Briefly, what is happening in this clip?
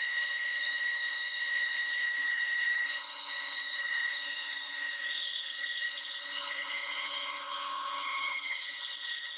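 Handheld electric plunge router running continuously as it cuts around the edge of a round wooden tabletop.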